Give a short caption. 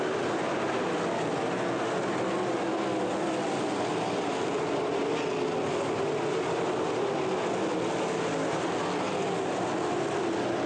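A field of winged sprint cars racing, their V8 engines running loud and continuous. Several engines overlap, their pitch wavering up and down as the cars lap the track.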